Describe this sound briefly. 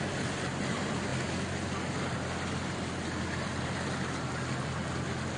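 A vehicle driving through floodwater: its engine hums steadily underneath a constant rushing splash of water thrown up by the wheels along its side.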